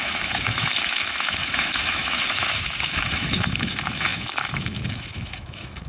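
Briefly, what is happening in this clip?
Boots descending loose scree.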